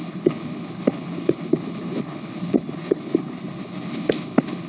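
Stylus tapping on an iPad screen while handwriting, about ten sharp, separate taps at irregular intervals over a faint steady room hum.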